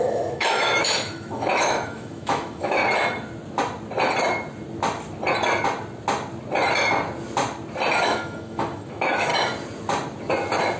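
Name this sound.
dumbbell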